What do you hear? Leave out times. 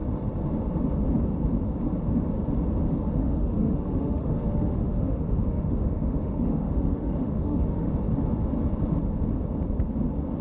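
Steady, loud rumble of wind buffeting the camera's microphone at speed on a fast downhill run.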